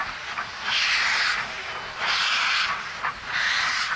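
National Railways of Zimbabwe Garratt steam locomotive working at slow speed, its exhaust chuffing in heavy, hissing beats about one every second and a quarter.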